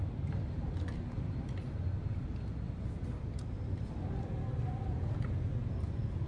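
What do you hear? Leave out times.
Busy eatery background noise: a steady low rumble under indistinct voices, with a few sharp clinks of tableware.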